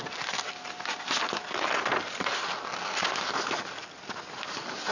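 Sheets of loose-leaf paper rustling and crinkling as a cat paws at them, in uneven bursts, the loudest around two seconds in and again just before the end.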